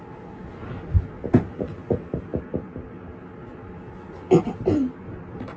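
Small plastic toy food and erasers being handled: a quick run of light clicks and taps about one and a half seconds in, then two louder knocks around four and a half seconds in, over a faint steady hum.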